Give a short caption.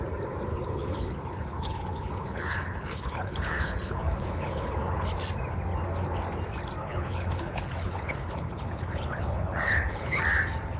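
Crows cawing outdoors: a run of three short caws.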